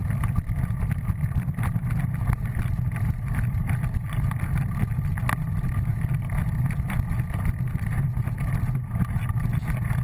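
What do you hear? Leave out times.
Small off-road vehicle's engine running at a steady speed while riding along a trail: a constant low drone with a faint steady whine above it.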